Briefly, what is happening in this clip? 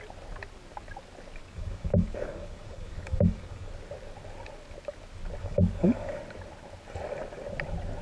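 Muffled underwater sound picked up by a camera in a waterproof housing.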